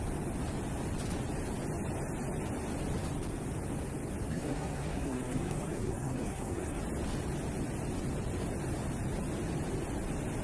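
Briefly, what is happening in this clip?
A short sweep falling in pitch.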